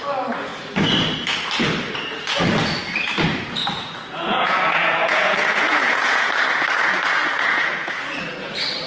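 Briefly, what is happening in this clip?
Table tennis ball clicking back and forth off bats and table in rallies: short sharp ticks, some with a brief high ping, with gaps between points.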